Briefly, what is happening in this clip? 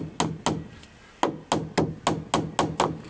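Claw hammer tapping on the roof of a wooden bee house made from a log.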